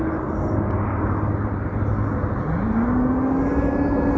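Distant RC model airplane motor running in flight over a steady rushing background noise. Its pitch rises a little past halfway, holds, then drops near the end.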